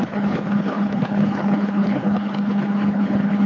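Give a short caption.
Sunseeker XS 2000 Sport powerboat's twin straight-six turbo diesel engines running at speed with a steady, unchanging drone, under the rush of water and spray and wind on the microphone.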